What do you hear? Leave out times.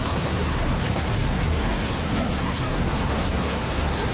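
Steady rain falling on a wet street and trees, with scattered drops ticking.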